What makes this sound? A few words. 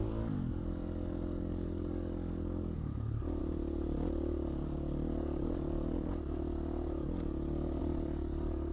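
dirt bike engine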